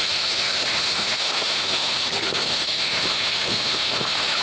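Chicken pieces deep-frying in a wok of hot oil, a steady loud sizzle of oil bubbling around the meat.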